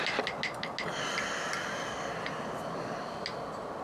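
Light metallic clicks and clinks from a 2JZ piston and connecting rod assembly being handled: a quick run of clicks in the first second, a faint high ringing after them, and one more click later.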